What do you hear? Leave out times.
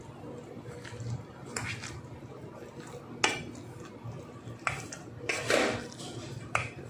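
Metal spoon knocking and scraping against a stainless steel bowl while mixing thick lentil fritter batter with flour, in a few irregular clinks.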